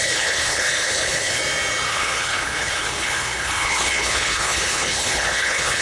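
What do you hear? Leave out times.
Revlon One-Step hair dryer and volumizer hot air brush running steadily on its low heat setting as it is drawn through hair: a blowing rush with a thin, high whine.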